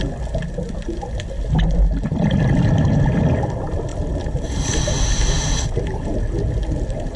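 Underwater ambience picked up by the camera: a steady low rumble of water with gurgling, swelling louder about two and a half seconds in, then a brief hiss about four and a half seconds in.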